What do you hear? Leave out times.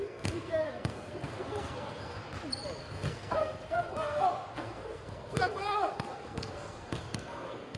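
Basketball bouncing and being dribbled on a hardwood gym floor in irregular thuds, with players' voices talking in the background.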